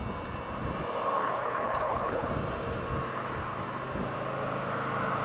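A road vehicle drawing near on the highway, its tyre noise growing louder, with a steady low engine hum joining about halfway through.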